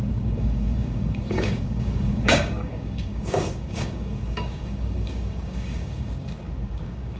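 A few short clinks and knocks of tableware being handled, a small ceramic bowl set down and a metal ladle against a big bowl, with the loudest knock about two and a half seconds in, over a steady low hum.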